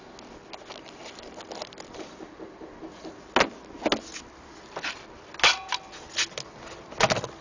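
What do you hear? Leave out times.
Handling noise: irregular clicks, clacks and rustles as small sewing machine accessories, a cardboard accessory box and papers are picked up and moved about on a tabletop, over a faint steady hum.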